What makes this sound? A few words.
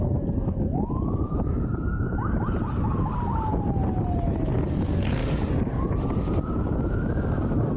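police siren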